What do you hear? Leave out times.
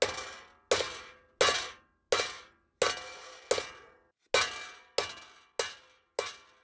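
Hammer blows on a bushing driver, seating a new oil-impregnated pilot bushing into the crankshaft's pilot bore.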